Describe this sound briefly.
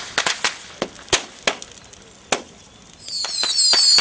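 Strings of firecrackers popping in rapid crackling runs.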